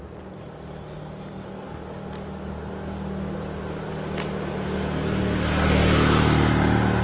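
A small motorcycle engine running as it approaches along the street, growing louder over several seconds, loudest about two-thirds of the way through, then easing slightly.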